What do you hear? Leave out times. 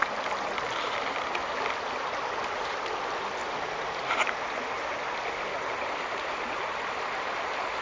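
Shallow stream running over a rocky bed: a steady rush of water.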